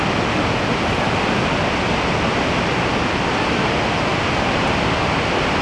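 Steady roar of Niagara Falls: water plunging and churning in the river below, an even rushing noise with no breaks.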